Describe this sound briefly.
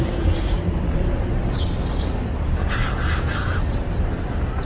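Outdoor street ambience: a steady low rumble under birds calling.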